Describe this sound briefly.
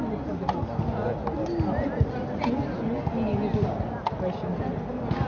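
Blitz chess being played: plastic chess pieces knocked down on the board and the buttons of a mechanical chess clock pressed, several sharp clacks at irregular moments, over steady background chatter of people talking.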